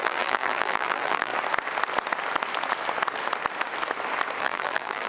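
Audience applauding: dense, steady clapping from a large crowd in a hall.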